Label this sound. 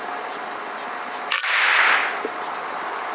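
air rifle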